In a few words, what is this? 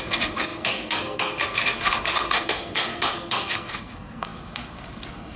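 flour sifter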